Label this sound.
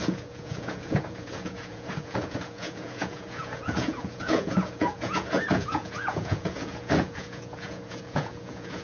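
puppy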